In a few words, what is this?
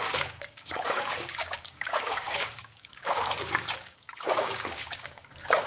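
water splashing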